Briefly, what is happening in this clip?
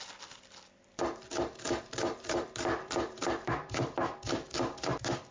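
Chef's knife chopping green onions on a wooden cutting board.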